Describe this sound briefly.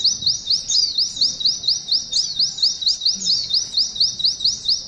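Oriental white-eye (pleci) singing a long, fast canary-style trill ('nembak'), an even run of quick, high notes.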